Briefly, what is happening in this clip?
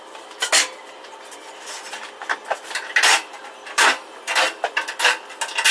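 Irregular metallic clinks and clanks of hand tools against the metal panels and parts of an air-conditioning outdoor unit being dismantled.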